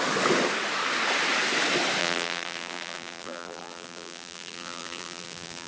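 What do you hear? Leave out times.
Small waves washing up on a pebble beach.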